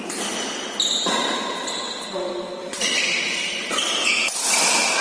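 Badminton doubles rally: rackets striking the shuttlecock several times, with players' footsteps on the court. A voice in the background holds long notes that change pitch every second or so.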